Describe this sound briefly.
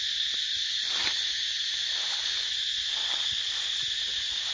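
A dense insect chorus drones steadily at a high pitch.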